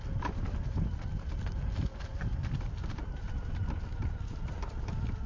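Wind buffeting a microphone on a moving off-road vehicle, with a steady low rumble and scattered knocks and rattles as it rides over a bumpy dirt track.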